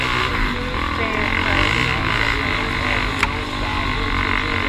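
Dirt bike engine running under a rider's throttle, its revs rising and falling over a steady low rumble. A single sharp knock comes about three and a half seconds in.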